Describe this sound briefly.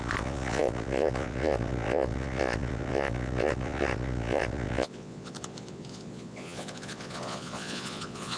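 Close-miked biting and chewing of hard, chalky chunks.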